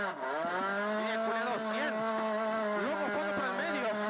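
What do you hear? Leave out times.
Rally car engine at high, steady revs heard from inside the cabin at full speed on gravel.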